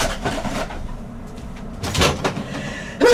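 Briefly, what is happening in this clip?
Household handling noises at a countertop microwave oven: a string of sharp clicks and knocks as the door and a packet are handled.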